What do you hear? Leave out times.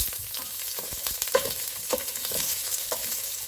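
Garlic and onions sizzling in hot olive oil in a stainless steel pot, stirred with a spatula that clinks against the pot, each clink ringing.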